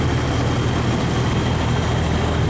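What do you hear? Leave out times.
Diesel engine of a steel river cargo barge running steadily as it passes close by, a deep even hum.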